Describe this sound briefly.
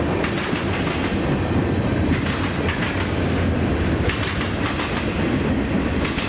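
Mixed freight cars (boxcars, gondolas, covered hoppers) rolling past, their steel wheels banging over a railroad diamond crossing. The clacks come in a continual clatter over a steady rumble.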